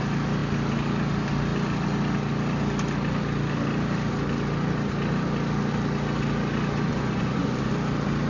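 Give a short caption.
Ride-on lawn mower engine running steadily as the mower drives across grass.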